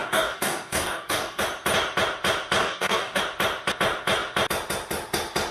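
Hammer striking metal in a steady run of about four blows a second, straightening the bent steel rod from a ride-on mower gearbox. The blows stop just before the end.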